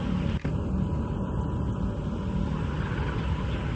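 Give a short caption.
Diesel engine of a KAI CC 203 diesel-electric locomotive running as it approaches hauling a passenger train: a steady low rumble.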